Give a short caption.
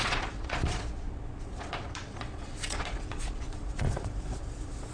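Clear plastic bags holding plastic model-kit runners being handled and crinkled, with light clicks of the plastic parts.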